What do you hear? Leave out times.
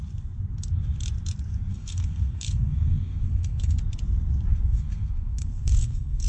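Small metal clicks and clinks of a hand tool working on a motorcycle rear brake caliper as the pad retaining pin is wound in and tightened.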